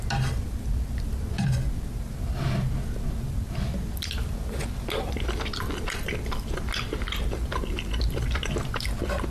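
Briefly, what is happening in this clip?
Close-miked chewing of sauce-soaked cabbage from spicy tteokbokki: a steady run of small wet, clicky mouth sounds.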